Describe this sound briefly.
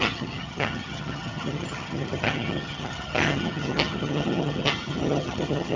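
Green Pakistan Railways passenger coaches rolling past, their wheels clacking irregularly over the rail joints above a continuous low rumble.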